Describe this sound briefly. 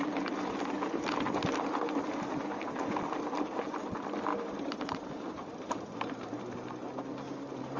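Mountain bike rolling over a rough gravel and stone trail: tyres crunching and the bike rattling, with many sharp clicks and knocks.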